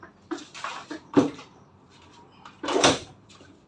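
Handling noises from equipment being moved about: a series of short rustles, scrapes and knocks, with a sharper knock about one and a half seconds in and the loudest scrape or clatter about three seconds in.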